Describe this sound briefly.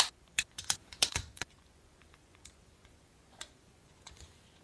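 Plastic model kit parts of a Gunpla shield and sword being fitted by hand, clicking and snapping together.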